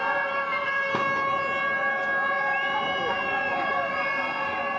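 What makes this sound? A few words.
cricket bat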